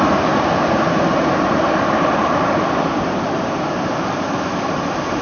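A car's tyre and engine noise fading slowly as it drives away along the road, over steady street traffic noise.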